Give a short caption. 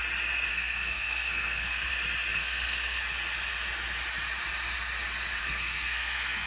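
Steady hiss with a low hum underneath, unchanging throughout: background room noise.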